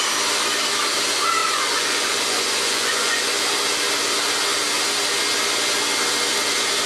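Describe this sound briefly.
Sawmill machinery running: a steady mechanical whine over a hiss.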